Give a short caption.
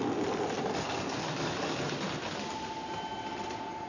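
JR Central 313 series electric train pulling into a station platform: loud rumble of wheels and running gear that eases slightly.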